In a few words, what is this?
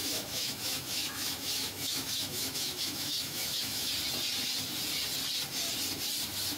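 whiteboard wiping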